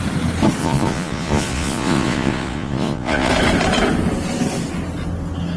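Skis on a packed snow slope: a quick run of sharp clicks about half a second in, then a second or so of skis scraping over the snow as the skier sets off, over a steady low hum.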